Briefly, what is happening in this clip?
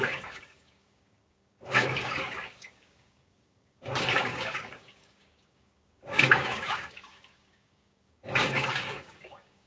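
Maytag Centennial top-load washer agitating a load in water on its delicate cycle.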